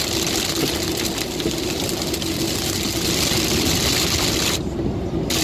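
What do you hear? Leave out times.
Inside a car driving in rain on a wet highway: a steady hiss of tyres on the wet road and rain on the car, over a steady engine and road drone.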